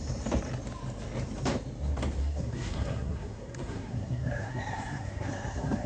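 A few sharp knocks in the first three seconds, then a rooster crows, one long call of about three seconds starting a little past halfway.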